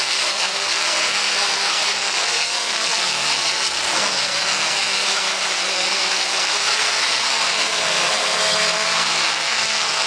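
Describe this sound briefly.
Steady whine of an XK X380 quadcopter's brushless motors and propellers, heard from its onboard camera over a hiss.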